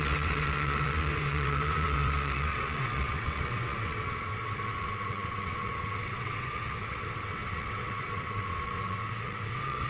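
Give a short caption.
Sled sliding fast over a packed-snow trail: a steady rumbling scrape of the sled on snow throughout.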